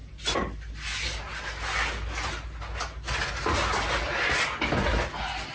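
Handling noise: several knocks and clicks with rustling and scraping in between, as hard objects are moved about.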